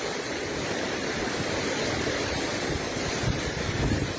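Strong gale-force wind blowing steadily, with gusts buffeting the microphone as low thumps, the strongest about three and a half and four seconds in.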